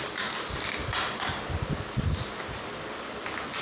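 Irregular small plastic clicks and knocks as pieces of a child's pink plastic toy makeup set are handled.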